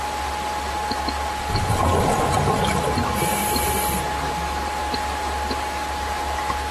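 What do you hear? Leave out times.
A scuba diver's regulator heard underwater.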